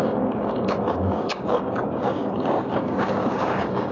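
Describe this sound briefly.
Close-miked eating: a person chewing and biting food with many small wet clicks and crunches.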